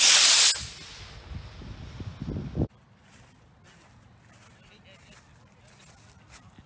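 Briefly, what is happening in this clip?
Model rocket's A8-3 black-powder motor firing at liftoff.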